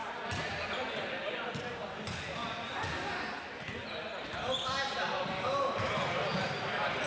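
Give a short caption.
Many players talking and calling out at once, with balls bouncing and thudding on the hard floor of a large sports hall, the whole mix echoing in the hall.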